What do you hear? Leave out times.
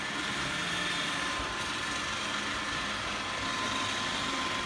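iRobot Roomba 871 robot vacuum running as it drives across a hardwood floor: the steady whir of its suction motor and brush rolls, with a faint high whine over it.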